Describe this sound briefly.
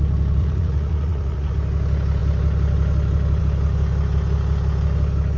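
Toyota Land Cruiser 80-series 24-valve diesel engine idling steadily, heard at its three-inch exhaust tailpipe.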